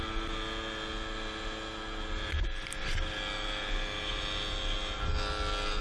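MBK Booster 50 cc two-stroke scooter, fitted with a Polini kit, running at a steady cruise: an even droning hum with wind rumble on the microphone. A sharp knock comes about two and a half seconds in, followed by a couple of smaller ones.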